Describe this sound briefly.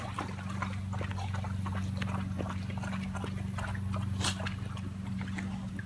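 American bully dogs lapping and sloshing water from a freshly refilled water bowl, with scattered small splashes and licks over a steady low hum.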